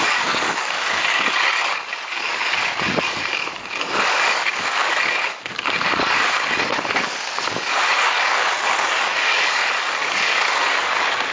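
Skis sliding and scraping over packed snow, the hiss swelling and easing with each turn. A faint low steady hum comes in near the end.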